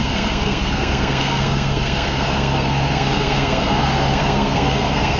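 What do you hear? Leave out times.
Single-engine Airbus AS350 Écureuil-type turbine helicopter running with its main rotor turning at power, a steady low rotor beat under a dense turbine noise.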